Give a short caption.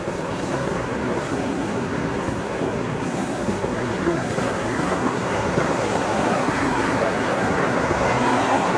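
Locomotive-hauled passenger coaches rolling across a railway bridge: a steady rumble of wheels on rails.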